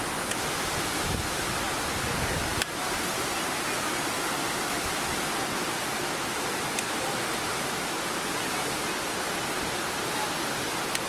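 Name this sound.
waterfall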